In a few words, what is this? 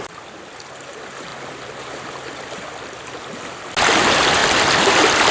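river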